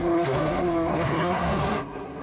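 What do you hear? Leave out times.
Car engine running loud, its pitch wavering slightly. The sound jumps abruptly in level a few times.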